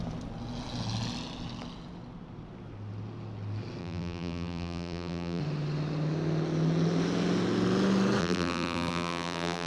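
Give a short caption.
1958 Chevrolet Viking 60 tow truck's engine pulling the truck along, its pitch rising in several sweeps as it accelerates and dropping back between them at each shift or lift, getting louder as the truck comes close and fading as it moves away.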